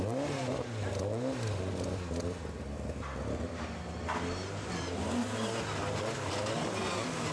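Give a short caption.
Rally car engine revving hard through rises and falls in pitch as it comes on.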